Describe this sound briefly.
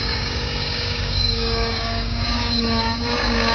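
Mikado Logo 800 Xxtreme electric RC helicopter in flight: its rotor and motor hum steadily, drifting a little up and down in pitch as it manoeuvres.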